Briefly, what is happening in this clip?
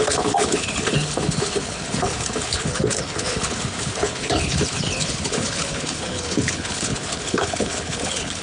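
Zwartbles ewes and lambs feeding at a metal trough: scattered knocks and clatter against the trough, with shuffling and munching.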